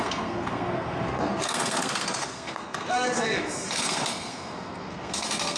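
Pneumatic wheel guns rattling on a Formula One car's wheel nuts during a pit-stop wheel change, in four short bursts of rapid hammering clicks.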